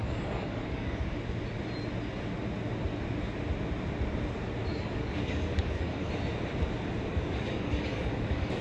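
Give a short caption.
Inside an R160B subway car with Siemens propulsion running at speed through a tunnel: a steady, heavy rumble of wheels on rail.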